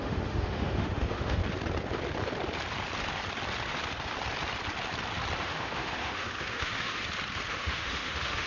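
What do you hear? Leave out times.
BMW motorcycle engine pulling away and accelerating.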